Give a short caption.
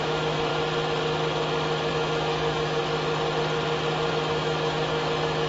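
A faint, steady hum with even hiss underneath, unchanging throughout; the silent 8mm film has no soundtrack, so only this background noise is heard.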